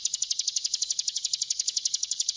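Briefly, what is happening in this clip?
Ciblek gunung (hill prinia) singing in long, very rapid buzzing trills. It sings five bursts.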